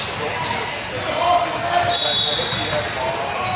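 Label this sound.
basketball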